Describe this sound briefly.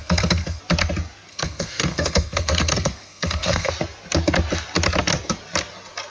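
Typing on a computer keyboard.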